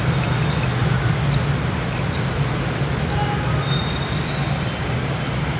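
Steady low background rumble with an even hiss over it, at an unchanging level.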